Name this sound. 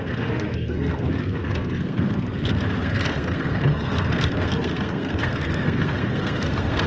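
vehicle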